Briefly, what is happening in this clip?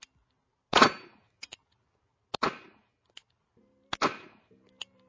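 Ruger LCP II .22 LR micro-pistol firing subsonic rounds.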